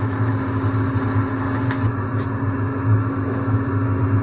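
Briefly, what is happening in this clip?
Yakisoba noodles and cabbage sizzling in a stainless pot on an induction hob as they are stirred with a metal spatula, with a few short clicks of the spatula against the pot. A steady low hum runs underneath.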